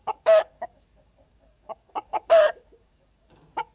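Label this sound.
chicken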